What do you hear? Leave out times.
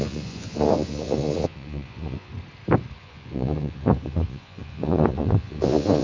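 The 2.3-litre EcoBoost four-cylinder engine of a 2020 Ford Explorer XLT idling steadily with the hood open.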